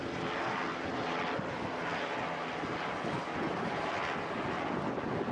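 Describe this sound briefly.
A helicopter flying overhead: a steady engine and rotor drone.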